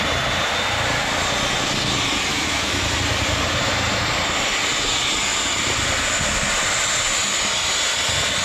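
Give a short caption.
Titan electric drill driving a large paddle whisk through mortar in a bucket, its motor running steadily with a high whine.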